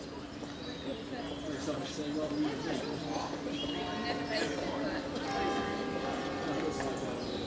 London Borough of Southwark, Greater London, UK - Southwark Cathedral Courtyard
Short recording of the general atmosphere around Southwark Cathedral on a relatively quiet day.
1 February, 12:59